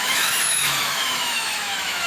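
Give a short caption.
Electric drill boring a series of holes through ceramic wall tile.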